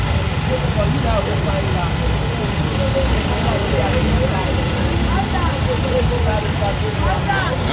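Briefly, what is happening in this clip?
Busy street ambience: a steady low rumble with indistinct voices of people chatting over it.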